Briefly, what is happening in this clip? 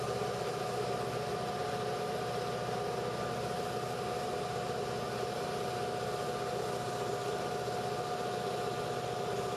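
EMD GP38 diesel locomotives hauling a freight train up a grade, a loud steady engine drone with a steady whine over it, as the freight cars roll slowly through the road crossing.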